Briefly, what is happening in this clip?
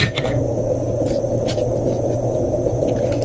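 Hands opening a plastic puzzle-piece container of glossy slime and pulling the slime out.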